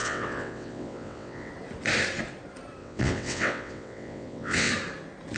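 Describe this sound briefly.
Kitchen knife chopping okra on a plastic cutting board: sharp knocks of the blade striking the board.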